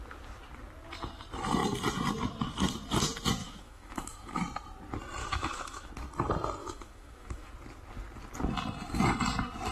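Clear packing tape being pulled off its roll and smoothed down over paper by hand: faint crinkling, rubbing and tearing noises in three irregular spells, over a low steady hum.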